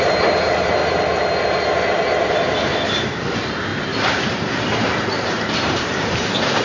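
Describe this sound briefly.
Sri Lanka Railways Class M11 diesel locomotive running light past, its engine running steadily while its wheels click over the rail joints.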